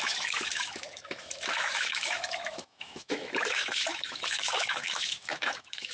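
Water splashing and trickling as a hand scoops and splashes water from a bowl, in irregular bursts with a brief break about two and a half seconds in.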